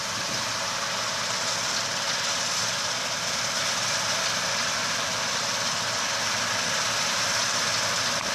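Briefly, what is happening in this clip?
Combine harvester running while cutting standing grain: a steady mechanical drone with a strong hiss that grows louder as the machine comes closer.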